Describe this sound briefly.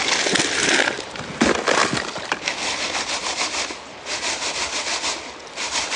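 Wet gravel and river stones poured from a plastic bucket into a classifier screen, rattling and clattering.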